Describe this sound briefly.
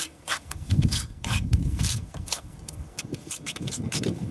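Wet cement mortar being scraped and rubbed onto brick with a plastering float, in a run of irregular rubbing strokes with sharp scrapes.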